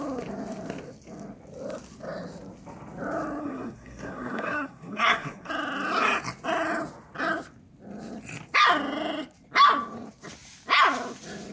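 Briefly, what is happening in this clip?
Two Akbash puppies play-fighting, growling at each other with rough, wavering growls.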